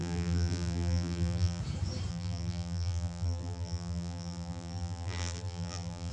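Steady low hum of a potter's wheel running, with a faint high chirp repeating about three times a second and a brief click near five and a half seconds in.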